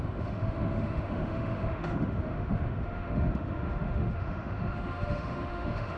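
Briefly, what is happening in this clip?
Mountain bike riding over rough ground.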